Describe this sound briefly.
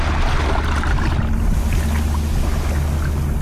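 Small waves lapping and washing over shallow sand at the shoreline, with wind and a steady low rumble underneath.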